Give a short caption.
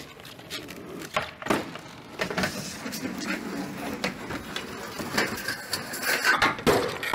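Skateboard tricks: scattered sharp clacks and knocks of the board popping, hitting the rail and landing.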